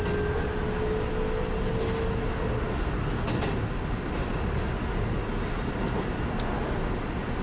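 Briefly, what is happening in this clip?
Electric commuter train running on the rails, heard from inside the driver's cab: a steady rumble of wheels and running gear.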